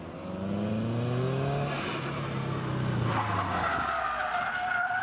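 Rally car's engine revving, rising in pitch through the first two seconds, then tyres squealing in a steady high tone from just past halfway as the car drifts sideways close by.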